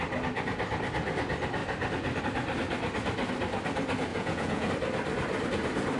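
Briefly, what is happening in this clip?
Steam locomotive working a passenger train toward the listener, its exhaust beats growing steadily louder.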